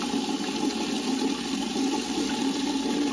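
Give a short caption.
Mains water gushing up out of an open toilet fill valve, its top cap removed, into a plastic cup held over it: a steady loud rush that flushes mineral buildup out of the valve.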